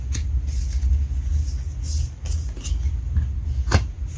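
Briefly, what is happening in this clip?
Tarot cards being drawn from a deck and laid down on a cloth.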